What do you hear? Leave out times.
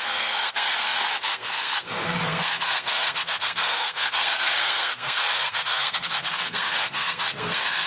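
Makita electric jack hammer, mounted on a wheeled cart and fitted with a wide scraper blade, hammering rapidly as it chisels old flooring and adhesive off a concrete subfloor, with a few short breaks.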